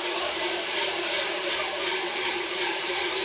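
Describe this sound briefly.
Many large cowbells (chocas) slung at the belts of cigarrón carnival costumes, clanging together continuously as the costumed figures run past in a dense metallic jangle.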